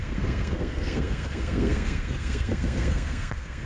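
Wind buffeting the built-in microphone of a handheld Toshiba Camileo Clip camcorder, a low, unsteady rumble, with one sharp click about three and a half seconds in.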